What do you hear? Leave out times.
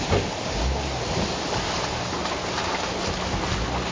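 A 2024 Toyota Tacoma TRD Off-Road pickup with the i-FORCE MAX turbocharged four-cylinder hybrid powertrain driving slowly through muddy water-filled ruts.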